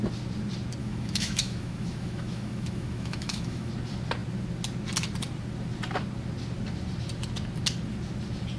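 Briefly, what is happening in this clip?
9mm cartridges being pressed one at a time into a pistol magazine.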